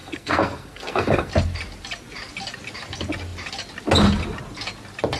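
Clocks ticking in a watchmaker's shop, with a few knocks, the loudest about four seconds in.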